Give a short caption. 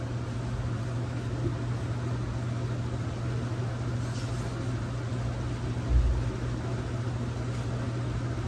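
Satin fabric pieces handled on a sewing table, with a few sharp clicks and soft knocks scattered through. A steady low hum runs underneath.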